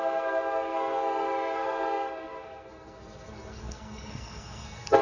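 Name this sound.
train horn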